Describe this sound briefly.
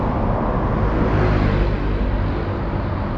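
Road traffic on a wide city street: a car passes close by.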